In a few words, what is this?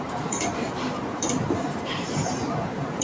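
computer mouse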